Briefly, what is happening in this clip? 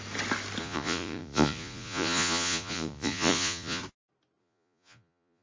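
Slime squeezed and pulled by hand.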